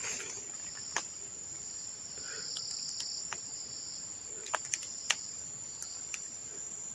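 Insects in the undergrowth keeping up a faint, steady high-pitched drone, with a few short sharp clicks about a second in and again around five seconds in.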